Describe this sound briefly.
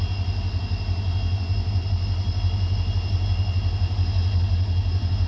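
Two EMD WDP4B diesel locomotives' 16-cylinder two-stroke engines running with a deep, steady throb as they pull a passenger train out, growing louder as they draw near.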